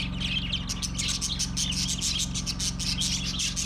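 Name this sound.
budgerigar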